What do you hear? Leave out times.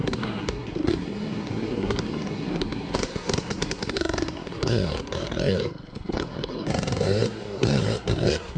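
Yamaha YZ250X two-stroke dirt bike engine running and being blipped hard as the bike hops a large log.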